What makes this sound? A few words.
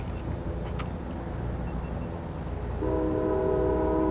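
horn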